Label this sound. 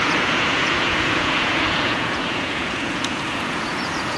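jet airliner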